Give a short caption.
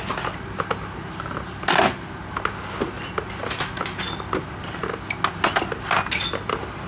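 Hard plastic battery-charger casings clacking and knocking as they are handled and set down on a tiled floor: scattered light clicks with a handful of louder clacks.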